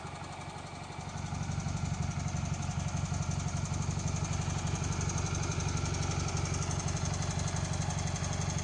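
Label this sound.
tractor engine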